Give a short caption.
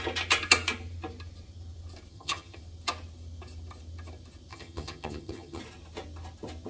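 Scattered light clicks and taps of a band saw's wheel-cover faceplate and its plastic star knobs being handled and threaded in by hand, with a faint steady low hum underneath.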